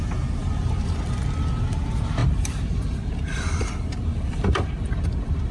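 A car's low, steady engine and road rumble, heard from inside the cabin as it creeps forward slowly, with a few light clicks and one sharper click about four and a half seconds in.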